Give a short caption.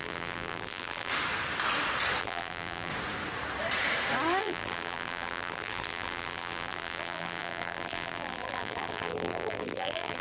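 Ice rink ambience during an ice hockey game: spectators talking in the background, with occasional knocks from sticks, the puck and the boards.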